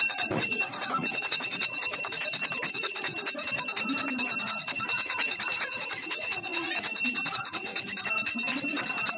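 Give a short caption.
Brass hand bells (puja ghanti) rung without pause during a Hindu aarti, a steady high ringing, with hand clapping and voices beneath.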